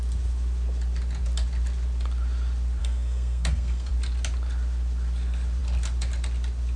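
Typing on a computer keyboard: scattered keystrokes, with one louder click near the end, over a steady low hum.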